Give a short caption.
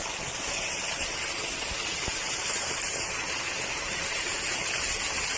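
Steady, even hiss of running water, with no distinct events.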